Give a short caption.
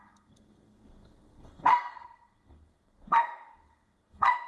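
Small Papillon-Chihuahua mix dog barking: about a dozen sharp, separate barks, some in quick pairs.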